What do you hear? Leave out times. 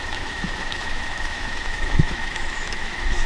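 Evening field ambience: a steady, high, unbroken insect trill over a rustling hiss and a low rumble, with a few faint knocks.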